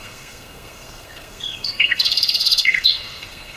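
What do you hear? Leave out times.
Birds chirping and calling in repeated bursts of short notes, several voices overlapping.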